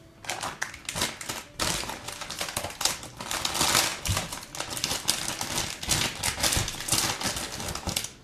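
Foil blind-bag toy packet crinkling and crackling in the hands as it is torn open and its contents pulled out, a dense irregular run of crackles that starts about half a second in and stops near the end.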